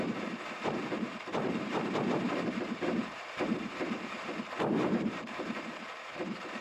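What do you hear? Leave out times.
Sonified seismometer recordings of seven years of California earthquakes, sped up into hearing range: a continuous crackling rumble dotted with many sharp pops. Each pop is an earthquake.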